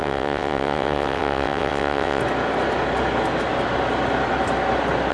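A trawler's engine running with a loud, steady drone.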